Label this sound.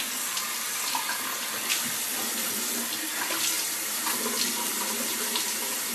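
water tap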